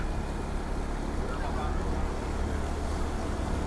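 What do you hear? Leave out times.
Motorbike riding on a wet road.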